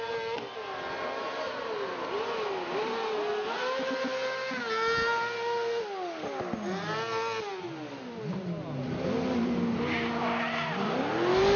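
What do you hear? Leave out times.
Competition car drifting: the engine revs up and down again and again as the throttle is worked, with tyres squealing.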